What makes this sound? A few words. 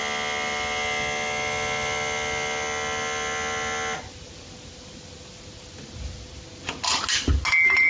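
espresso machine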